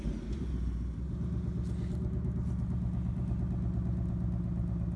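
Ford Mustang GT's 5.0-litre V8 firing up with a loud flare just after the start, then settling into a steady idle.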